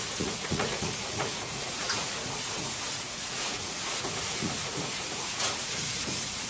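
Felt eraser wiping a chalkboard: faint scuffing strokes and a few soft taps, over a steady background hiss.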